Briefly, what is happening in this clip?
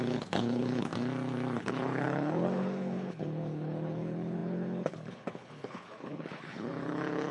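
Subaru Impreza 555 Group A rally car's 2.0-litre turbocharged boxer engine revving hard through the gears as it pulls away, pitch climbing and dropping with each shift. Sharp anti-lag backfire bangs punctuate it.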